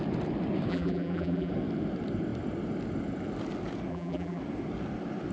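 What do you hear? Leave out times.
Steady low rushing noise, with a few faint crackles of a plastic bag being handled.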